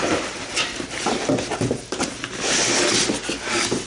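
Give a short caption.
A cardboard box being opened and unpacked by hand: the flaps and the white foam packing insert scrape, rustle and knock irregularly, with a few sharper knocks along the way.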